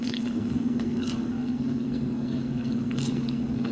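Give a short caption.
A person chewing and crunching a forkful of a takeout lamb-and-rice bowl with pickles and olives, close to the microphone.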